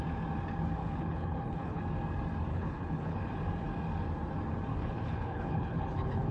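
Steady low rumble of a car driving along a road, heard from the filming car, with a faint tone rising gradually near the end as it picks up speed.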